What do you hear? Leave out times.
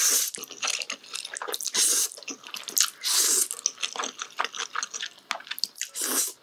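Close-miked eating sounds of jjajangmyeon (black bean noodles) being slurped and chewed: a busy run of wet slurps, smacks and mouth clicks.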